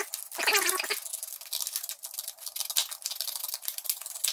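Scissors cutting a strip of worktop edging, a fast run of small snips and clicks starting about a second in.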